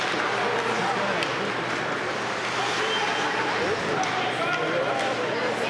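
Ice hockey arena crowd: a steady babble of many spectators talking at once, with a few sharp clacks of sticks and puck on the ice.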